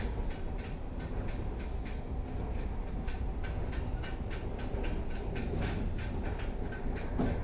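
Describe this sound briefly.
Electric commuter train running, heard from inside the carriage.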